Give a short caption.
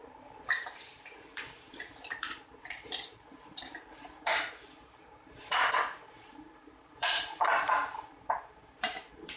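Stainless steel spoon scraping and knocking against a plastic strainer and the rim of a pot as grated coconut is pressed to strain out coconut milk, in irregular strokes, some louder than others, with the milk dripping and trickling.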